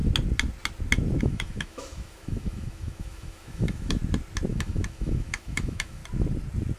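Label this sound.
hammer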